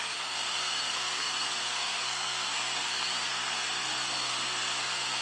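Bitec HBM-50 electric demolition hammer running steadily with no load, a loud even motor noise with no separate hammer blows standing out. It starts abruptly about a third of half a second in.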